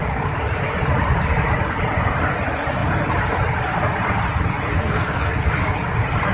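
Steady rush of fast-flowing water from a river or waterfall, a continuous hiss over a low rumble with no breaks.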